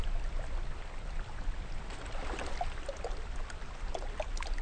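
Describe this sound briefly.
Fast, shallow river water running over cobbles and gravel and splashing around a wader's legs. Late on it drops to a quieter, steady flow.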